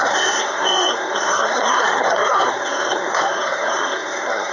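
Door-closing warning beeps of a Sydney Trains Millennium (M set) electric train: short high beeps, about two a second, stopping about four seconds in. A sharp knock a little over three seconds in, as the doors shut.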